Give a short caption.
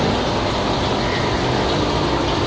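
Water running steadily in an aquaponics system, flowing through the gravel grow beds.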